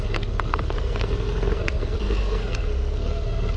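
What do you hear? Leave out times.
Small single-cylinder motorcycle engine running steadily at low speed, heard from a camera mounted on the bike, with heavy wind rumble on the microphone and scattered clicks and clatter from the rough track.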